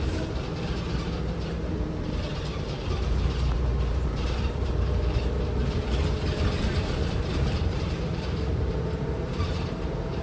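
Cabin sound of a 2005 New Flyer C40LF transit bus under way: its natural-gas Cummins Westport C Gas Plus engine and Allison B400R transmission running as a steady low rumble, with faint whining tones over it. The rumble grows louder about two and a half seconds in.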